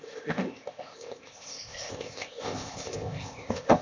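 Eating by hand: fingers working rice on a steel plate and chewing, with small clicks and a sharp knock against the plate near the end, over a low steady hum.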